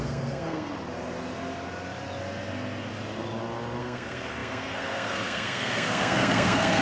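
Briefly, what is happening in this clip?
Rally cars passing one after another at speed, engines revving hard up through the gears and dropping back on each shift and lift, loud throughout.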